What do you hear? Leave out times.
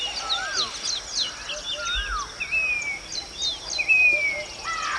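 Several birds calling in open farmland: repeated whistled notes that rise and fall, short descending slides and quick chirps, over a faint steady high-pitched tone.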